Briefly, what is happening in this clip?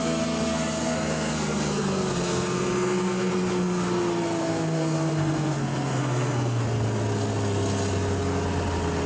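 Snowmobile engine running while riding over snow.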